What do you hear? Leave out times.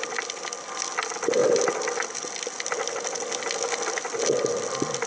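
Underwater water noise picked up by a submerged camera: a constant fine crackle.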